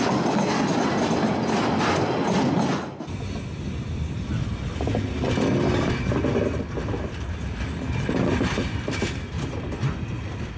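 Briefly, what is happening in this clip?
Freight train of empty flat wagons rolling past close by, the wheels clicking in a quick steady rhythm over the rail joints.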